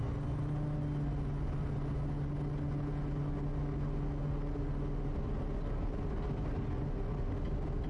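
Quest Kodiak's Pratt & Whitney PT6A turboprop and propeller at takeoff power during the takeoff roll: a steady loud drone with a strong low propeller tone and a thin high turbine whine.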